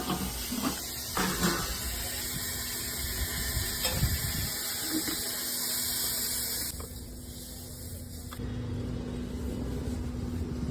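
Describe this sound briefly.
Steady sizzling hiss from a street food stall.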